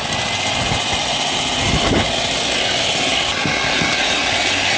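Electric hand mixer running steadily, beating meringue (egg whites and sugar) in a bowl, with two short low knocks about two and three and a half seconds in.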